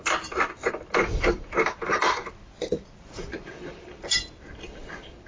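Irregular small metal clicks and clinks from the Thermalright Assassin X 120R SE V2 tower CPU cooler's heatsink and mounting hardware being handled and loosened on the motherboard. The clicks come in a quick cluster about a half to one and a half seconds in, with a sharper click near the end.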